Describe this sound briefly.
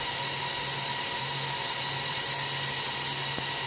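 Cooling fans of an HP ProLiant ML350 G6 tower server running, a loud steady whir with a fixed whine and a low, evenly pulsing hum.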